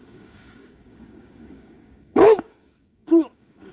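Two short, sharp voiced cries about a second apart, the first one louder, over faint background noise.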